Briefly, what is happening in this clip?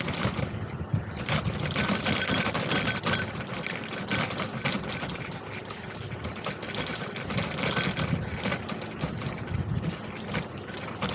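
A bicycle with a sidecar being ridden, with a continuous fast rattling and road noise that rises and falls.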